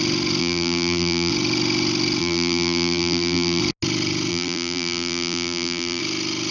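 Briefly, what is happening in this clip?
Mamod Centurion 1313C model traction engine running on live steam: its double-acting cylinder working steadily with a continuous hiss of steam.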